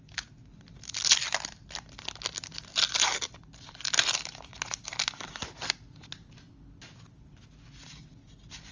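The waxed-paper wrapper of a 1991 Donruss baseball card pack being torn open in several loud crinkling rips over a few seconds. Near the end come quieter rustles and clicks of the card stack being handled.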